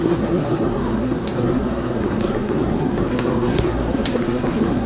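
A person eating a spoonful of pecan praline ice cream: faint mouth clicks and smacks now and then over a steady low hum.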